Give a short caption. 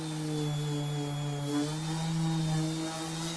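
DeWalt random orbital sander running with 80-grit paper on old wooden deck boards.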